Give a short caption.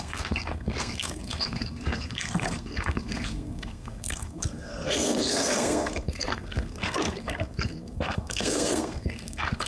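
Close-up eating sounds: crisp glutinous-rice sweet-and-sour pork (chapssal tangsuyuk) crunching and being chewed.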